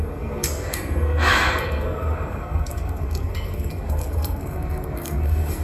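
A person eating by hand: chewing and breathing through the nose, with small wet mouth clicks and a short breath about a second in, over a steady low hum.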